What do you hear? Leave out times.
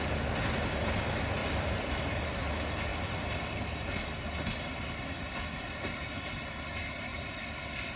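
LDH1360 diesel-hydraulic locomotive hauling a regional train past.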